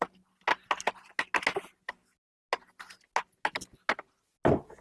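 Sharp plastic clicks and knocks in quick, irregular succession as a plastic lower grille insert is worked and pried loose from a bumper cover, its clips giving way. A duller, louder knock comes near the end.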